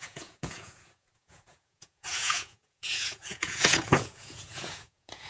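Paper pages of a paperback book being turned and handled, rustling in several short bursts, with a longer stretch of rustling in the second half.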